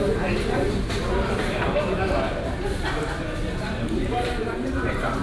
羅東鎮老人會, Yilan County - elderly are playing chess
Elderly welfare gathering hall, A group of elderly are playing chess, Sing karaoke, Binaural recordings, Sony PCM D100+ Soundman OKM II